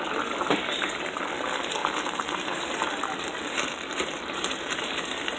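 Hamburger meat frying as it browns in a pan on the stove: a steady sizzle with many small crackles.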